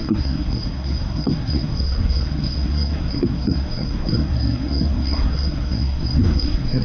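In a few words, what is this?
cricket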